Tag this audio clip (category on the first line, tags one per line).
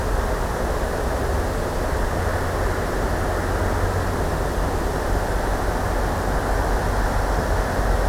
Soundscapes > Nature
field-recording
meadow
phenological-recording
soundscape